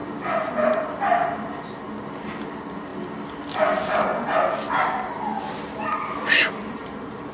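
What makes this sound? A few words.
dog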